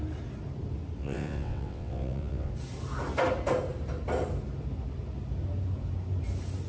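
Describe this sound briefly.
Barbell clinking and knocking during slow deadlift-style reps.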